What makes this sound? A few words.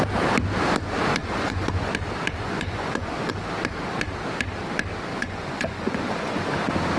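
water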